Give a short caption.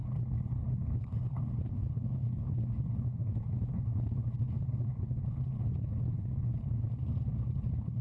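Loud, steady wind rumble on a GoPro's microphone, with road noise, while riding a racing bicycle at speed in a bunch.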